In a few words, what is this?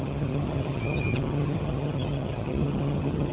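seagull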